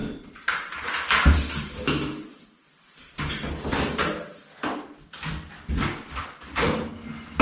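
Handling noise of a vacuum cleaner's corrugated plastic hose and wand being moved and set aside: a series of uneven knocks and bumps, with a short quiet gap about two and a half seconds in.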